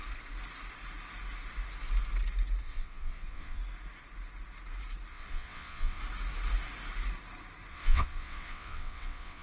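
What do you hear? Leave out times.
Mountain bike riding fast down a dirt trail.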